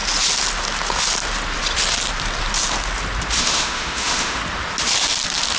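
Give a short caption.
Dry leaves and winter grass crunching and rustling underfoot in irregular steps.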